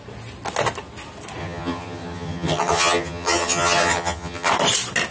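Crisp roast pork crackling crunching as it is eaten by hand: four spells of sharp crackling, the loudest near the end.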